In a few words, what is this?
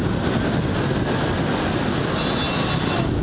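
thunder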